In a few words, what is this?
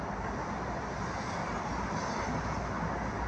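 traffic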